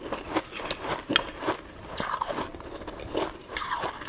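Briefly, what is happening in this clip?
Close-up mouth sounds of a person biting, crunching and chewing round balls of food eaten from a spoon, with many irregular sharp crunches throughout.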